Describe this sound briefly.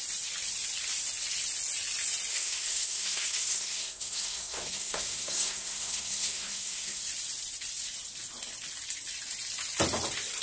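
A steady high hiss.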